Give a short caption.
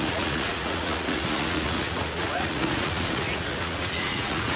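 Freight cars rolling past close by.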